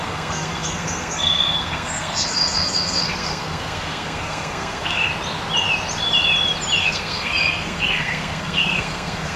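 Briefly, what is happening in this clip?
River water rushing steadily.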